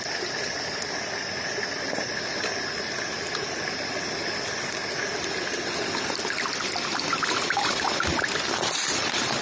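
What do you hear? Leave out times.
Shallow pool water stirred by a hand.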